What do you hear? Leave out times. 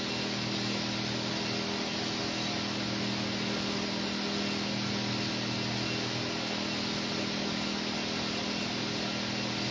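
Steady machine drone: a constant low hum with a hiss over it, unchanging throughout.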